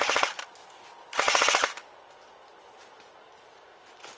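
Airsoft electric gun (AEG), an L85-style rifle, firing two short full-auto bursts of about half a second each, about a second apart, the rapid mechanical rattle of the gearbox cycling with each shot.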